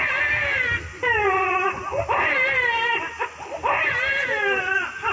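A man's voice imitating a baby crying: about five drawn-out wailing cries in a row, each about a second long, acting out an infant that will not stop crying.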